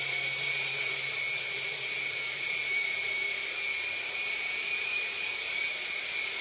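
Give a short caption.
Double Horse 9088 Apache coaxial RC helicopter in flight: its electric motors and spinning rotors make a loud, steady high-pitched whine that sounds like spinning turbines.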